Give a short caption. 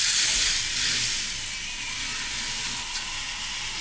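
K'nex roller coaster's motorized chain lift running steadily, the plastic chain and gears clattering.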